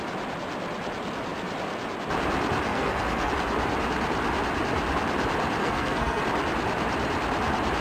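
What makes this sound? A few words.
creek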